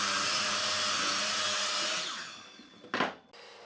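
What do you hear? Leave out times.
A few knocks and clicks of wooden blocks being set against a miter saw's fence.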